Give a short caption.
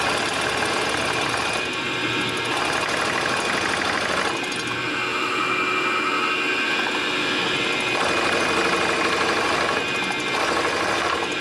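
Machine spindle turning a spot-facing cutter that is cutting down through the aluminium cooling fins of a BMW motorcycle cylinder head.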